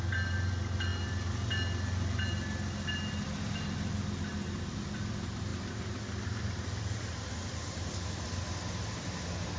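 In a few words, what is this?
freight train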